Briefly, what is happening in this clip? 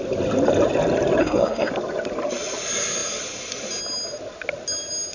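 Scuba breathing heard underwater.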